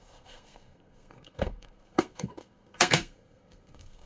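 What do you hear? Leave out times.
Cardboard trading-card boxes being handled on a table.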